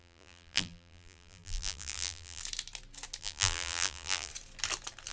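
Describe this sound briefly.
A 2023-24 Panini NBA Hoops card pack being torn open, its wrapper crinkling. There are a couple of light clicks.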